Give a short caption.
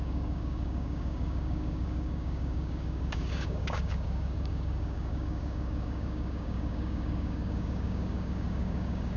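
2019 Aston Martin Vantage's twin-turbo 4.0-litre V8 idling steadily, heard from inside the cabin.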